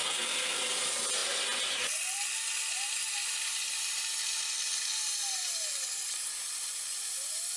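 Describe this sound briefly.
CNC plasma cutter cutting steel plate: a steady, loud hiss of the plasma arc and air jet.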